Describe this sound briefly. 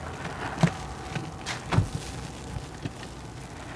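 Soapy sponges and handfuls of thick suds squeezed over a sink of foamy water: repeated wet squelching swells, with several sharp knocks scattered through.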